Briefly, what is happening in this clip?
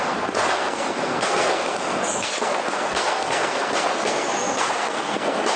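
Fireworks and firecrackers crackling and banging in a dense, near-continuous barrage of sharp cracks.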